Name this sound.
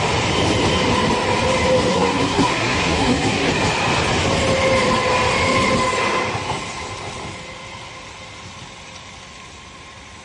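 train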